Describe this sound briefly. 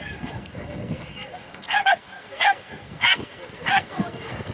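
A dog barking repeatedly.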